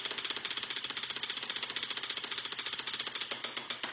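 Drum roll played with two wooden sticks on an aluminium injection mold: a fast, even roll of sharp taps on the metal plate, ending with a final stroke about four seconds in.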